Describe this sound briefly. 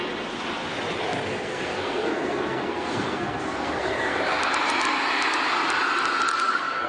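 Steady machinery noise from a CO2 stunning elevator, with long, monotone pig screams from pigs further down the shaft. These are most likely a residual brainstem reaction and larynx spasms in unconscious pigs.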